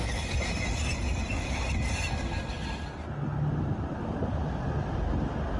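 Train running on the track: rolling wheel and rail noise with a high hiss. About two and a half seconds in it cuts abruptly to a V/Line VLocity diesel railcar passing, a duller rumble with a steady low engine hum.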